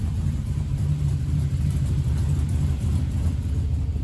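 Turbocharged LS V8 engine idling steadily.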